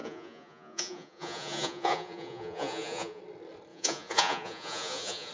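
Two Beyblade spinning tops whirring in a clear plastic stadium, with several sharp clacks as they strike during the battle.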